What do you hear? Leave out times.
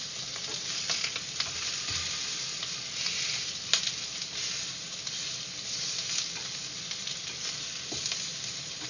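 Pieces of pork cartilage sizzling steadily as they are seared brown in a frying pan, with occasional light clicks of chopsticks against the pan as the pieces are turned.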